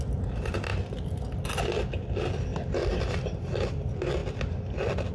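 Close-up chewing of a crunchy Turkish mini breadstick topped with a raspberry: a steady run of crisp crunches, about two or three a second.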